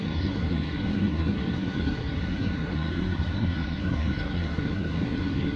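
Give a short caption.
Steady cabin noise inside a Boeing 737-700 on the ground.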